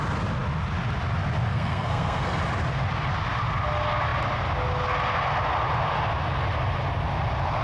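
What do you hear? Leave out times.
Jet airliner engines running loud and steady as the aircraft passes close by.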